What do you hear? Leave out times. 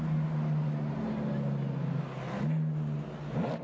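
Sports car engines running and revving.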